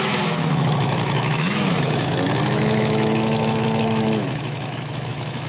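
Engine of a giant-scale radio-controlled Grumman F4F Wildcat model idling. The pitch rises and falls with two short throttle blips. It then holds a higher steady note for about two seconds before dropping back to idle.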